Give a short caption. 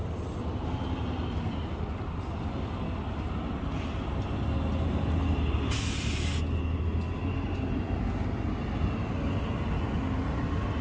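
Heavy diesel engines of dump trucks and earthmoving machinery running steadily.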